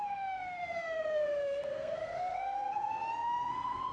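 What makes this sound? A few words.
ambulance siren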